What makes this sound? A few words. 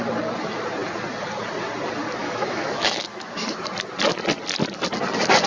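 wind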